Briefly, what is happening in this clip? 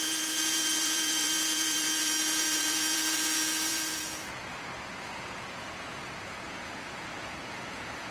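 Electric drill spinning at a steady high speed with a bit boring into the truck's painted steel frame.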